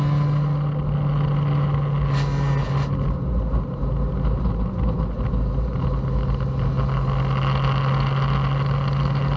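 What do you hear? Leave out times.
Honda Civic race car's four-cylinder engine running hard, heard from inside the stripped cabin over steady road and wind noise.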